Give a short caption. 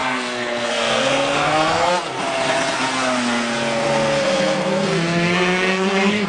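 Honda RS250 two-stroke V-twin racing motorcycles at race speed, several engines overlapping, their pitch climbing through the revs and falling sharply several times at gear changes and as bikes pass.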